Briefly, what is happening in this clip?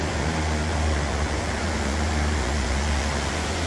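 Ocean surf breaking and washing up a sandy beach, a steady rushing noise.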